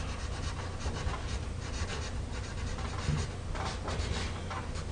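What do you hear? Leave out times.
A Paper Mate EverStrong wood-cased graphite pencil scratching across paper as it writes in cursive, a steady light rasp with a few sharper ticks.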